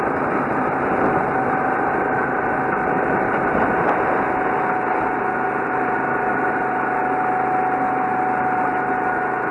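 Go-kart engine heard from onboard the kart, running steadily at speed with its pitch holding nearly level.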